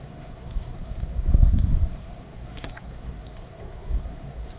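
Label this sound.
mouse click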